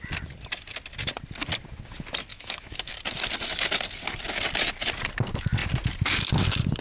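Crinkling and rustling of a plastic gulal packet being handled and set down on a rail, followed by crunching footsteps on the track's ballast stones, with irregular clicks and a few dull thumps.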